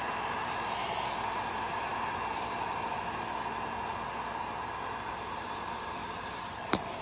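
Handheld heat gun blowing steadily over wet epoxy resin. A sharp click comes about six and a half seconds in, and the blowing then dies away.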